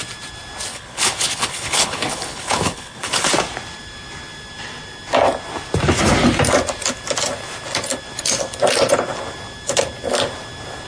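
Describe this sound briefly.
Papers and newspapers being rummaged through: rustling, sheets shuffled and set down.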